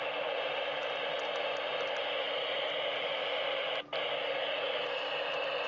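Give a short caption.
Steady, loud static hiss from a Uniden Pro-505XL CB radio's speaker: the receiver with its squelch open.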